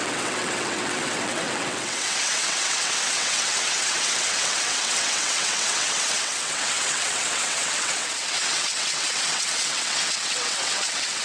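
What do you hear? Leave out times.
Many power looms running together in a weaving shed: a loud, dense, continuous mechanical clatter.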